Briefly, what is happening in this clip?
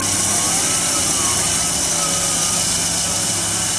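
Lonking wheel loader's diesel engine running under load while it digs and lifts its bucket, its pitch rising and falling a few times as it works.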